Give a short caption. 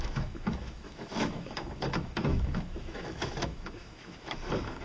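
A hand tool (snips or pliers) cutting and bending the edge of a thin sheet panel: irregular clicks and crunches of the jaws, with the sheet rattling and flexing.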